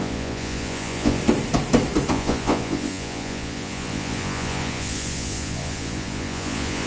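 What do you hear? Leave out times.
Steady hiss and rumble of background noise.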